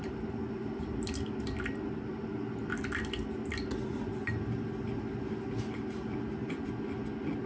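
Water poured from a plastic bottle, dripping into a small glass bowl. Then a plastic measuring spoon stirs potato starch and water in the bowl, with small clicks against the glass. A steady low hum runs underneath.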